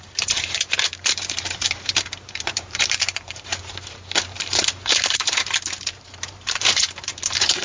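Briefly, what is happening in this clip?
Plastic wrapper of a crimp-sealed trading-card pack being handled and torn open.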